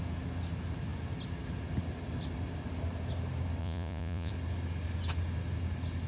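Outdoor ambience: a steady low hum with a faint high haze, and faint short chirps about once a second.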